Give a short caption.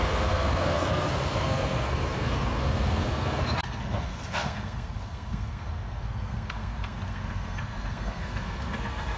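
Heavy diesel machinery running steadily with a low hum.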